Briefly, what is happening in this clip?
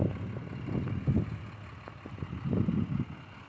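Blizzard wind buffeting the microphone in irregular gusts, over the running of snowplow trucks.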